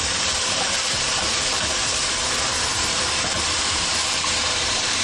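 Chopped mushrooms, carrots and onion sizzling in a hot stainless-steel pot with a steady hiss as their water cooks off, stirred now and then with a wooden spoon.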